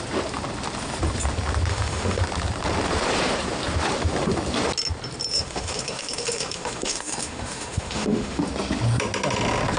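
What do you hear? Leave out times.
Irregular clinks and knocks of metal tools and fittings being handled, with scattered knocks and rustling as the crew move about the wooden deck.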